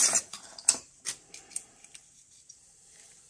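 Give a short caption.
Plastic zip-lock bag crinkling as it is handled, in several bursts, with scattered light clicks and taps.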